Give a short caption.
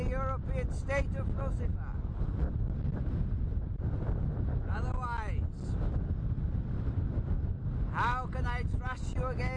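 Strong wind buffeting the microphone, a loud, continuous low rumble with no let-up.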